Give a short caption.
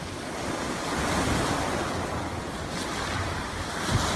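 Shore-break waves washing up a pebble-and-cobble beach and the backwash draining back over the rocks.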